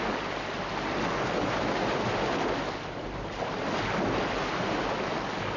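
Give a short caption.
Calm sea washing gently over a shore.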